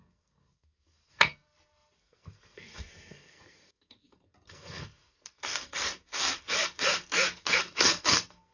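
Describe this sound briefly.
Workshop handling sounds: a string of knocks and clunks of a wooden blank and metal lathe fittings, with short bursts from a cordless drill driving screws through a steel faceplate into the wood.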